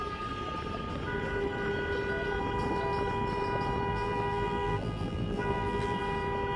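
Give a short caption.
Car horns held down in long blasts, several horns of different pitch sounding together over road noise: a few short toots.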